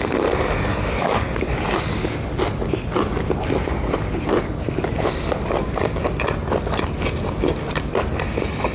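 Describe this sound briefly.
Close-miked eating of crispy fried gram-flour pakoras: irregular crisp crunches and chewing.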